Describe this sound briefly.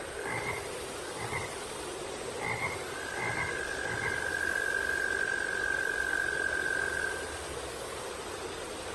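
Chorus of frogs calling: short croaks repeated in quick runs throughout.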